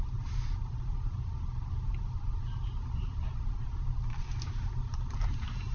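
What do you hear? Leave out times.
Steady low background hum with a few faint scattered clicks and two brief soft hisses.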